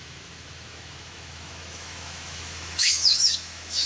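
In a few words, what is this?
animal call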